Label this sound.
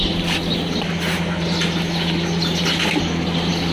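air cooler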